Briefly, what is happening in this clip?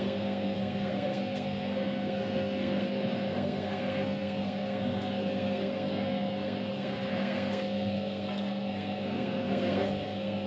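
Światowit M4 impeller washing machine running a wash: its EDA SED-110-4 motor hums steadily while the impeller churns water and clothes round in the tub, a constant swishing over the hum.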